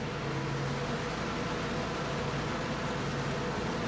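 Fire engines running at the scene: a loud, steady engine and pump noise with a few faint steady tones in it.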